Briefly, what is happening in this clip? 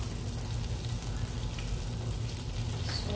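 A knob of butter melting and sizzling in hot oil in a non-stick frying pan: a steady hiss with small crackles as it foams, over a steady low hum.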